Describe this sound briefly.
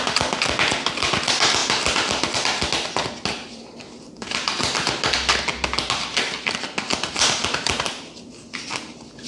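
A tarot deck being shuffled by hand.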